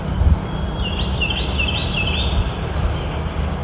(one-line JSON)
{"title": "Mount Tabor, New Jersey - Pond Life", "date": "2020-04-08 13:36:00", "description": "Audio track from video made with iPhone 11 Pro with Zoom iQ7 mic, at a little pond in Mount Tabor, NJ. The video documents activity at the pond, including two duck decoys, a turtle, a robin, a willow tree, accompanied by vociferous white-throated sparrows and robins. There is also the sound of a ubiquitous New Jersey Transit train passing the Mount Tabor stop.", "latitude": "40.87", "longitude": "-74.47", "altitude": "274", "timezone": "America/New_York"}